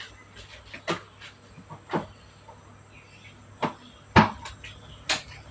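Five sharp knocks and clicks, spaced unevenly with the loudest about four seconds in, and smaller ticks between, over a low steady hum.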